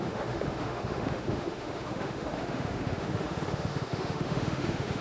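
Wind buffeting the phone's microphone, a low, fluttering rumble over the steady rush of a fast mountain river.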